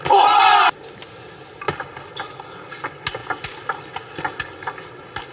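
Celluloid-type table tennis ball clicking off rubber-faced bats and the table during a rally, in short irregular ticks. A loud shout cuts across them about half a second in.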